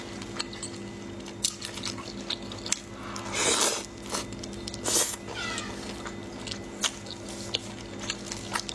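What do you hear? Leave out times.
Close-up eating sounds of soft, saucy meat: wet lip smacks and chewing clicks scattered through.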